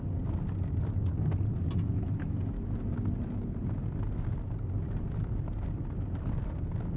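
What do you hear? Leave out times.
Inside the cabin of a car with a VW 1.9 turbodiesel, driving on gravel: a steady engine drone and tyre rumble, with scattered ticks of gravel against the underside.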